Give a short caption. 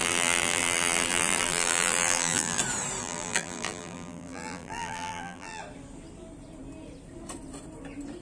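Angle grinder with a thin cut-off disc cutting notches into square steel tube, a loud high whine.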